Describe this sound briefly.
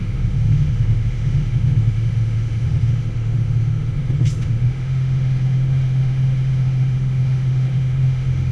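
Army truck engine running at low revs during slow manoeuvring, heard from inside the cab as a steady low drone whose pitch shifts slightly now and then. A few faint clicks come from the cab.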